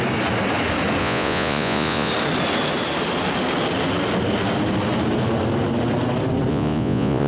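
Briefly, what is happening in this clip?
A B-52 bomber's eight jet engines at take-off power as it climbs out and passes overhead.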